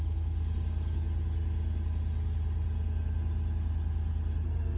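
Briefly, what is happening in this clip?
Engine running steadily to power an Acker PT-22 core drill rig's hydraulics, with a hiss that starts and stops several times and sharp clicks as the drill's control levers are worked.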